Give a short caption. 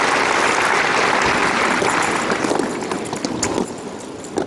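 Sharp clacks and knocks of an honour guard's drill rifles being slapped and struck in drill, in quick clusters.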